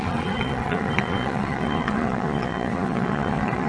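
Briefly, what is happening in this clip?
Heavy earthmoving machinery (dump trucks and excavators) running, with a backup alarm sounding short high beeps at a steady pace.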